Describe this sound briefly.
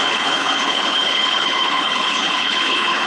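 Diesel engines of loaded cargo trucks droning steadily as they climb a hill road, with a steady high whine over the drone.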